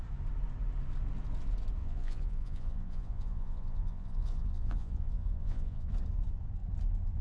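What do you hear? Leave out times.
2011 Dodge Ram 1500 pickup running on the move, a steady low engine drone whose pitch rises and falls a couple of times.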